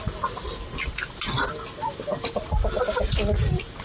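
Chickens clucking quietly, with a run of short clucks in the second half, over faint clicks and soft thumps of people eating with their hands.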